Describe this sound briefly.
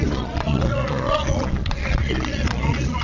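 Speech: men's voices talking over a steady low rumble.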